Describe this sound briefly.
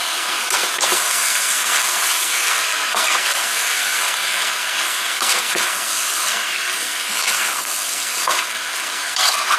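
Chicken frying in curry paste in a nonstick pan, sizzling loudly.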